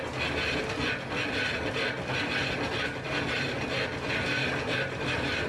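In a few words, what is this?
lathe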